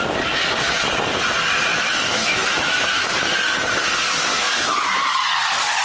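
A car doing a burnout: its tyres spin and squeal on asphalt under a revving engine. The squeal falls in pitch about five seconds in.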